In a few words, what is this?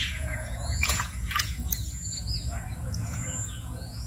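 bird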